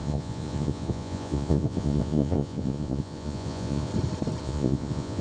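Wind buffeting the microphone of a moving motorcycle, a gusty rush with the engine running faintly underneath.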